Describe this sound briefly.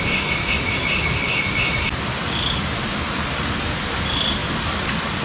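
Night insects, cricket-like, calling.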